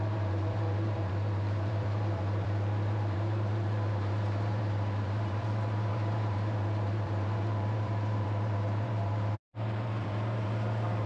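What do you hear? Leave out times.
International 1256 tractor's turbocharged six-cylinder diesel running steadily under load, driving a New Holland 790 forage chopper that is cutting and blowing corn.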